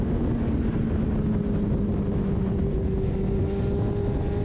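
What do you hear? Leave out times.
Honda CB1000R's inline-four engine running through a Yoshimura R77 full-system exhaust, heard from the rider's seat under way. The revs rise and fall slowly several times through the bends, over a steady rush of wind and road noise.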